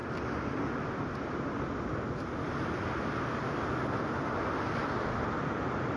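Sea surf washing onto the shore in a steady rushing swell that grows a little louder around the middle, with wind buffeting the microphone.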